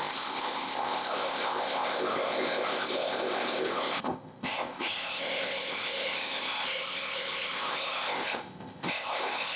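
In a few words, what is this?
needle scaler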